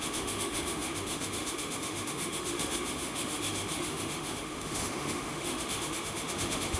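Light green oil pastel rubbing on drawing paper as an area is coloured in: a faint, steady scratchy rubbing.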